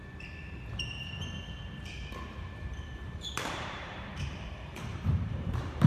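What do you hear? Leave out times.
Badminton rally on a wooden indoor court.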